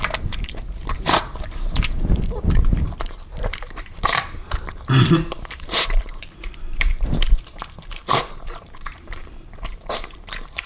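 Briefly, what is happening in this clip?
Small dogs chewing and crunching treats.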